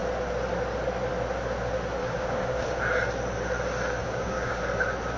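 Insects calling steadily outdoors: a constant, high-pitched drone.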